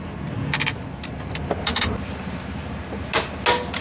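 Half-inch click-type torque wrench working a scooter's swing arm bolt: a few light clicks as it turns, then two sharp clicks about a third of a second apart near the end as the wrench breaks over at its set 49 newton-metres.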